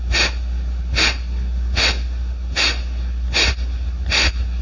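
Kapalabhati breathing: a row of short, forceful exhalations through the nose, each one a snap of the belly, evenly spaced a little more than one a second, seven in all.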